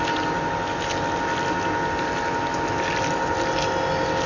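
Hands squeezing and mixing thin slices of mutton in a wet spice marinade, giving soft squelching, over a steady background hum.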